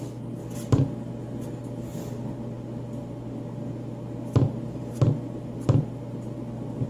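Fingertip taps on a smartphone's touchscreen as it lies on a table: one sharp tap, then three more in quick succession about two-thirds of the way through, over a faint steady hum.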